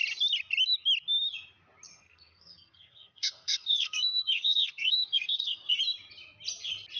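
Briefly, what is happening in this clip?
Oriental magpie-robin singing.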